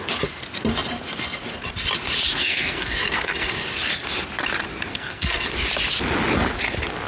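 Cord being wrapped and pulled tight around a bundle of cherry-wood sticks: two longer swishes of the cord drawn through the hands, about two and a half and six seconds in, with scattered knocks of the sticks against each other.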